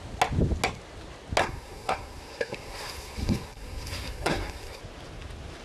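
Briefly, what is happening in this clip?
A hand-forged broken-back seax chopping into wood.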